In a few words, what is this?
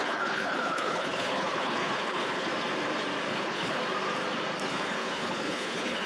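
animal call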